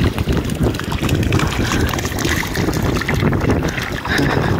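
A dog splashing through shallow river water, its paws and snout repeatedly slapping the surface in irregular splashes, with wind rumbling on the microphone.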